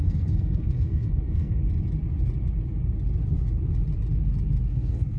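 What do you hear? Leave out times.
Steady low rumble of a car's engine and tyres on a snowy road, heard from inside the cabin, with a couple of brief clicks.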